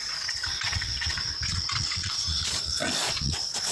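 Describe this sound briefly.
Pig chewing and tearing at a pile of fresh grass, a run of irregular crunching clicks.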